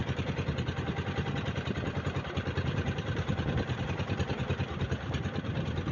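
Small engine on a wooden outrigger fishing boat running steadily with a rapid, even putter.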